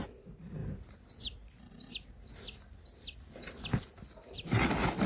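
Domestic chicken chick peeping: six short, high peeps about half a second apart, each rising and then dropping in pitch. A brief rustling noise comes near the end.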